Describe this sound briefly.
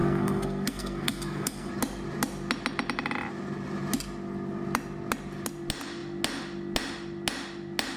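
Hand hammer striking red-hot steel tong reins on an anvil to draw them thinner.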